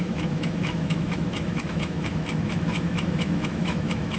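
Mechanical timer ticking quickly and evenly, about four ticks a second, over a low steady hum.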